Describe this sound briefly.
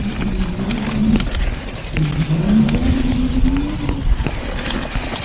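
Off-road mobility scooter's electric motor whining as it moves off.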